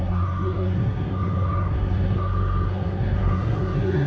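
Moffett truck-mounted forklift running with its backup alarm beeping about once a second, the sign that it is in reverse, over the steady drone of its engine.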